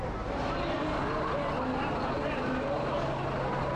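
Street noise with a truck engine running and a steady low hum that becomes clearer about halfway through. A murmur of background voices runs underneath.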